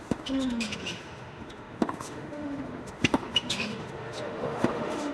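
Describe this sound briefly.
Tennis rally on a hard court.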